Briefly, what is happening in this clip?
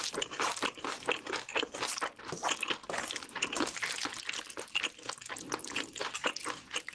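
Wooden spoon stirring and mashing bibimbap in a stainless steel bowl: rice mixed with radish salad, yeolmu kimchi, tuna, gochujang and sesame oil, making a steady stream of wet, sticky squelches and quick clicks.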